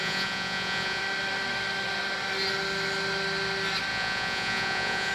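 CNC vertical milling machine cutting a metal block with a small end mill: a steady spindle whine with several high tones over constant cutting noise, with a lower hum that comes and goes.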